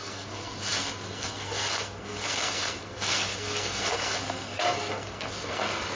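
Clear plastic wrapping crinkling and rustling in repeated short bursts as it is pulled off a stainless steel steam pot, with a single sharp metal clink a little before the end.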